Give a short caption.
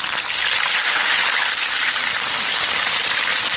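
Whole fish frying in hot oil in a wok.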